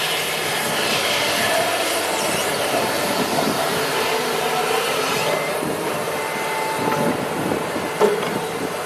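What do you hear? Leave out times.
Doosan DX225LCA crawler excavator working: its diesel engine runs steadily under hydraulic load as it tracks and swings, with metallic squeaks and a couple of sharp clanks.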